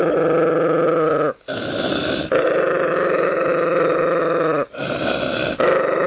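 A dog growling: long, loud, rough growls of a couple of seconds each, broken twice by a short rasping breath between them.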